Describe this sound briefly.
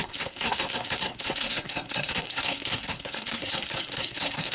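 Manual typewriter keys clacking rapidly and irregularly.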